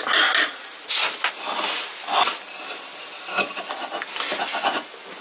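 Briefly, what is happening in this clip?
Light clicks and knocks of a variable frequency drive's aluminium heatsink and circuit board being handled and shifted on the workbench.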